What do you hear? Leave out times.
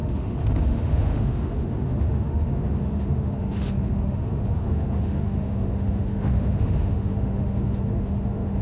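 The steady rush of an airliner cabin in flight.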